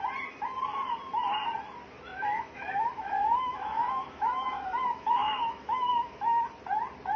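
Recorded bird chirps played through a small Bluetooth speaker: a steady run of short rising-and-falling chirps, about three a second.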